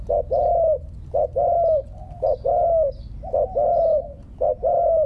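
Spotted dove cooing, a short note followed by a longer one, repeated about once a second.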